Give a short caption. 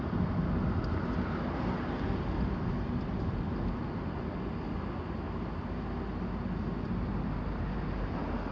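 Car driving slowly, heard from inside the cabin.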